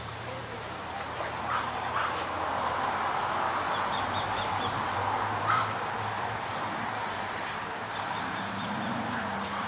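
Australian Shepherd puppies play-wrestling, with short sharp yips about one and a half and five and a half seconds in over a steady background hiss. Faint bird chirps sit high above.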